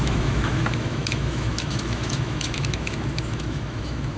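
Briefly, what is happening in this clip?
Die-cast metal toy cars being handled, with sharp clicks as their small doors and parts are worked.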